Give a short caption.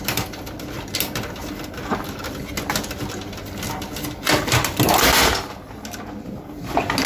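Handling noise from an HP LaserJet P2055dn printer: clicks, taps and light scrapes of plastic and sheet-metal parts as the power supply board is worked into the chassis and aligned.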